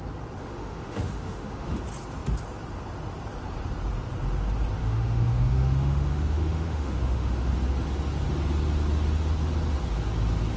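Car engine and road noise heard from inside the cabin: a low rumble at first with a couple of faint clicks, then about four seconds in it grows louder and the engine note rises as the car pulls away and gathers speed, settling into a steady driving rumble.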